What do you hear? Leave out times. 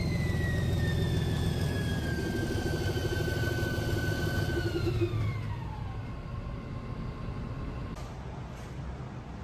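2006 Cummins ISB 5.9L six-cylinder turbo-diesel running on a test run, a high turbocharger whine over the engine note.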